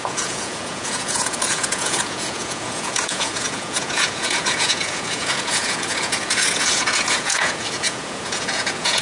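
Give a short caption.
Copper tissue foil creasing and crinkling under fingers as it is folded.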